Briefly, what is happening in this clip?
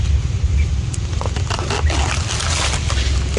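Dry leaves and twigs rustling and crackling in scattered small ticks.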